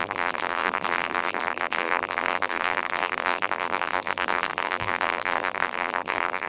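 Audience applauding, a dense and steady clapping.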